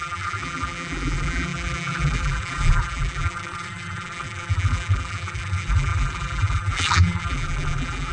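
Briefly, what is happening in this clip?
Quad (ATV) engine running steadily at trail speed on a rough dirt track.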